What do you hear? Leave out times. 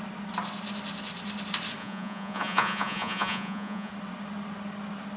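Hand scraping and rubbing on the steel flange of a 1967 Mustang shock tower, stripping weld-through primer from the spots to be welded, with scattered sharp clicks and knocks of tools on metal. A steady low hum runs underneath.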